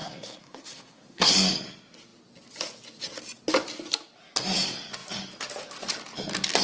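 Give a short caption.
Plastic toy play-food pieces clattering and knocking together on a table as they are handled and moved about: many quick, irregular clicks and knocks.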